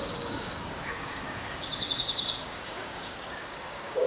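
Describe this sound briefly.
Steady rain falling with birds calling through it.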